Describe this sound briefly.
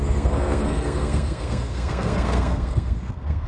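Jet airliner rumbling on the runway just after landing, with a slowly rising engine tone.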